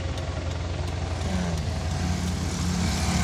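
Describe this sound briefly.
Car engine and road noise heard from inside the cabin, a steady low rumble.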